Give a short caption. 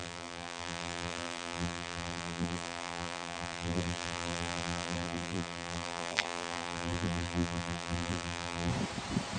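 Wind buffeting the microphone in uneven low gusts.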